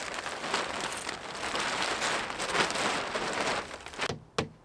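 Plastic tarpaulin rustling and crinkling as it is pulled and tucked over a roof, then a quick run of sharp clicks about a second before the end.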